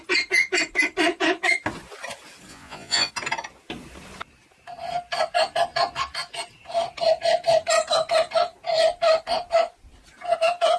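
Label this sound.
angle grinder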